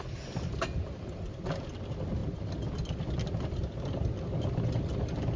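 Golf cart driving along a concrete cart path: a steady low rumble from the ride, with a couple of sharp clicks or rattles in the first two seconds.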